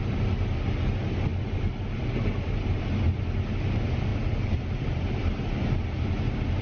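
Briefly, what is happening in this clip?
CLAAS combine harvester running steadily while picking corn, heard inside its cab: a constant low drone of the engine and threshing machinery with an even hiss over it.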